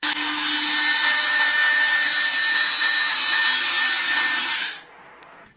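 HiKOKI CV18DA cordless brushless oscillating multi-tool running with no blade fitted: a loud, steady high buzz with a thin whine through it, stopping about five seconds in and fading out briefly.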